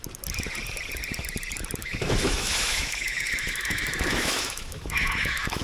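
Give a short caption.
Spinning reel whirring in spells as a hooked bass is cranked toward the boat, over wind buffeting the microphone and choppy water slapping the hull.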